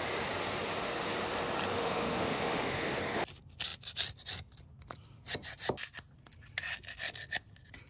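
A vacuum cleaner runs steadily and cuts off suddenly almost three and a half seconds in. A metal putty knife then scrapes in short, irregular strokes, prying an old strip up off the tile floor.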